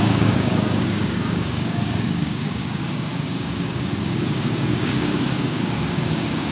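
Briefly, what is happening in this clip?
Motor vehicle traffic running steadily.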